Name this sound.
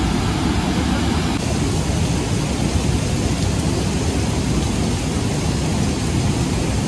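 falling water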